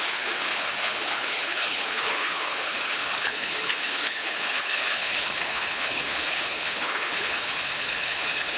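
Bottling line machinery running: the steady mechanical noise of the bottle conveyor and labelling machine, with faint steady whines and one sharp click a little over three and a half seconds in.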